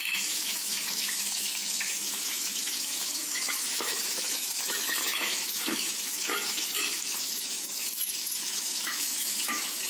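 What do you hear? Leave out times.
Steel dishes clinking.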